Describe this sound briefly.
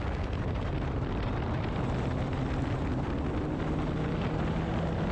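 A Crossle 32F Formula Ford's 1.6-litre Ford Kent four-cylinder engine at full throttle, heard onboard from the car.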